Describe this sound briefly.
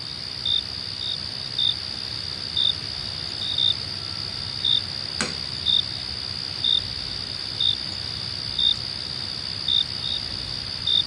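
Insects chirping.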